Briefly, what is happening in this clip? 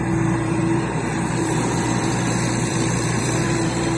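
John Deere compact excavator's diesel engine running steadily as the machine moves and digs soil. A humming tone swells and fades at times over the steady engine sound.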